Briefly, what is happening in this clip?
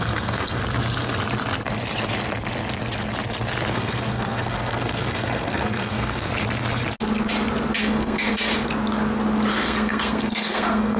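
Beef kaldereta stew simmering with a soft, even bubbling hiss.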